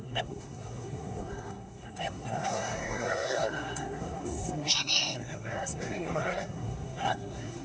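An adult and a young child laughing and giving drawn-out, gliding cries of delight while spinning on a teacup ride, over a steady low rumble.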